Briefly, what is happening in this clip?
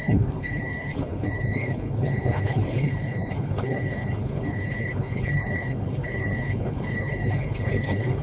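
A car's reverse-gear warning beeper sounding a steady, evenly repeating beep over the low hum of the running engine. It signals that the automatic's selector is in R while the car reverses.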